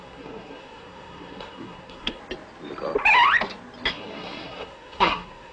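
Light clinks of china cups and cutlery at a table over a soft steady background, with a short rising whine-like sound about three seconds in, the loudest thing, and a couple of brief sounds after it.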